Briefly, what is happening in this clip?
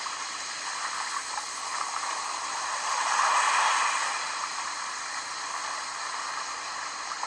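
Small sea waves washing in over a pebble shore and around rocks.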